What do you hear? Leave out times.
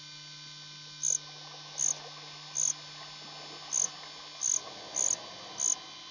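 Steady electrical hum made of several fixed tones.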